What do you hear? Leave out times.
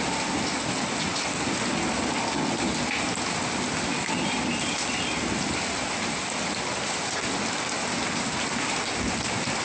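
Steady rain falling on a garden's broad leaves, rocks and soil, a continuous hiss sprinkled with scattered individual drop ticks.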